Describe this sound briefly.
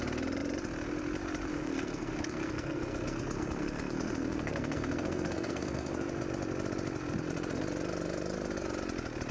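Dirt bike engine running as the bike is ridden along a trail, heard close up from the bike, its pitch rising and falling with the throttle.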